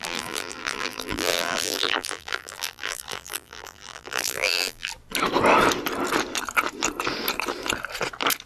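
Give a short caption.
A person chewing and biting grilled abalone close to an ASMR microphone: a dense run of small wet clicks and mouth sounds, with a few short pauses.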